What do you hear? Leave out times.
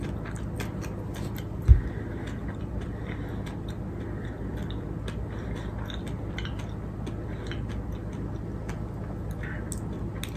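A person chewing a crunchy, mint-flavoured super-hot snack, with many faint crisp crunches scattered throughout.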